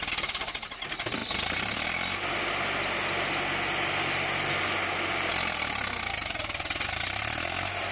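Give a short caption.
Swaraj 744 XT tractor's three-cylinder diesel engine running under load while pulling a loaded trolley over rough ground. Its revs rise and fall, dipping briefly several times.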